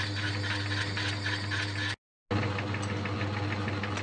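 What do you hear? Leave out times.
Metal lathe running steadily with its chuck spinning, while a hole is machined through clamped connecting-rod brasses.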